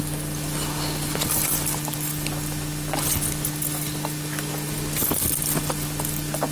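Umbrella rig being handled: light clicks and jingles of the wire arms and lures, with a stronger rattle about five seconds in, over a steady low hum.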